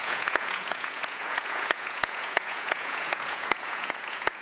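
Audience applauding, with a few close, sharp individual claps standing out from the general clapping.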